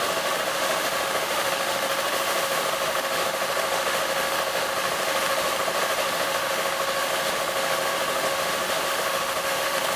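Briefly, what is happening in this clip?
Engine of a wooden river boat running steadily while under way, a constant drone heard from on board.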